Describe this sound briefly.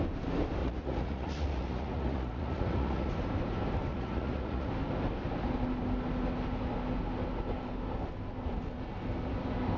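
Berlin U-Bahn F87 train running at speed, heard from inside the car.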